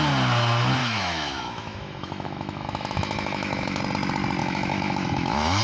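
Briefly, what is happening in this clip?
Husqvarna 365 two-stroke chainsaw cutting into a pine trunk at full throttle.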